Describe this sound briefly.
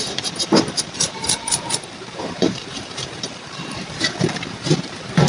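Metal cookware being handled: scattered light clicks and knocks.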